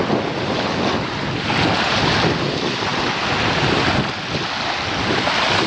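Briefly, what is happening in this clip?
Small sea waves washing onto a sandy beach, a steady rushing with wind buffeting the microphone.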